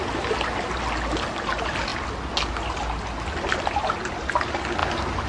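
Water gently lapping and trickling against a catamaran's hull, with scattered small splashes and ticks over a low steady rumble.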